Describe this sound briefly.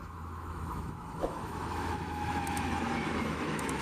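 A Rajdhani Express train with LHB coaches passing at speed.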